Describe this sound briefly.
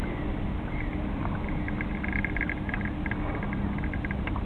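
A small boat motor running with a steady hum.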